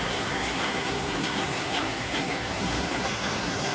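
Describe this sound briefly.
Heavy rain pouring steadily onto a flooded street and parked cars, an even hiss that holds level throughout.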